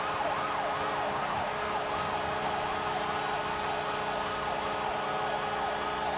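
Arena goal horn sounding with a steady held tone and a siren wailing up and down over and over, over a cheering crowd, the home rink's signal that the Capitals have scored.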